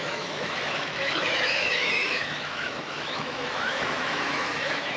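Radio-controlled off-road race cars with brushless electric motors racing: a high whine of motors and drivetrains over tyre and dirt noise. It grows louder for about a second and a half as cars pass close.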